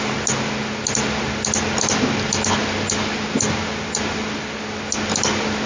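Computer mouse buttons clicking: sharp single and quick double clicks at irregular intervals, with a pause of about a second near the middle. A faint steady low hum runs underneath.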